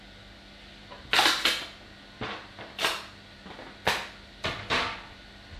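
A blue 3D-printed plastic part is worked off a flexible textured PEI steel build plate, giving about half a dozen sharp clacks and pops over a few seconds, the loudest a double crack near the start.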